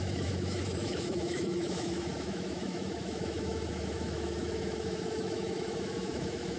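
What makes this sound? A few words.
diesel engine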